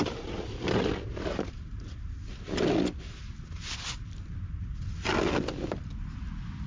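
Snow shovel scraping along the pavement and pushing snow, in about seven irregular strokes, the loudest about two and a half seconds in.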